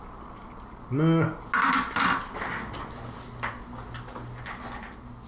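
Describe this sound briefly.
A few sharp, noisy spits a moment after a short "Nah": a bite of an unidentified sardine organ, which the taster takes for liver, is spat back out. A faint steady low hum runs underneath.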